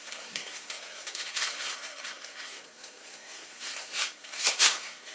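Rustling and scraping of hands and a pencil on a large paper drawing, a run of short brushing sounds with a louder scrape about four and a half seconds in.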